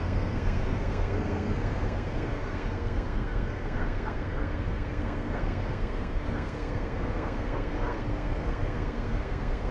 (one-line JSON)
{"title": "Castillo, Valparaíso, Chile - distant harbour ambience from a balcony", "date": "2015-11-23 21:30:00", "description": "harbour activity heard from balcony a few hundred meters away\n(Sony PCM D50, Primo EM172)", "latitude": "-33.04", "longitude": "-71.63", "altitude": "33", "timezone": "America/Santiago"}